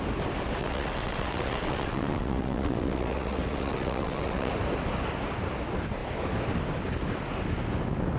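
Steady rush of wind over the microphone of a moving motorcycle, with the engine and road rumble underneath.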